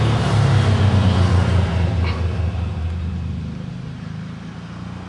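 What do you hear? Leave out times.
Road traffic noise of motor vehicles going past.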